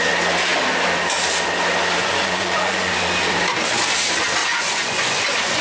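Onions and tomatoes sizzling in hot oil in a large pot while a long metal ladle stirs them, with a steady low hum that stops about three and a half seconds in. After that the ladle scrapes and clinks against the pot many times.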